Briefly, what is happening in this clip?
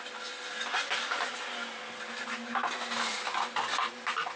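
Irregular workshop clatter: sharp clicks and knocks from tools, screws and MDF boards being handled and set down.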